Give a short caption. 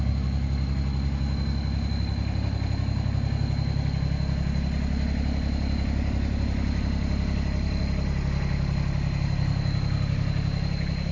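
Kubota RTV 1100 utility vehicle's three-cylinder diesel engine idling steadily, with a thin, steady high whine alongside it.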